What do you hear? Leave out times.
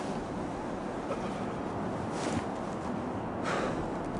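Steady outdoor background noise with about four short hissing rustles or breaths, while a man settles onto a playground swing in a winter coat.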